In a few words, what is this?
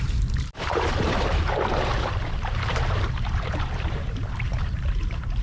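wading water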